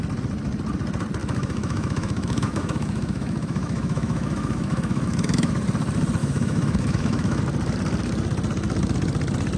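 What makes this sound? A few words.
mini bike engine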